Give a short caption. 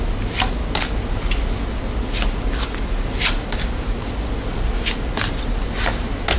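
A tarot deck being shuffled by hand.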